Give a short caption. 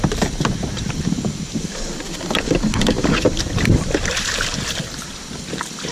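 Water splashing as a big bass thrashes at the surface beside a plastic kayak while it is landed, with scattered knocks and clunks against the kayaks.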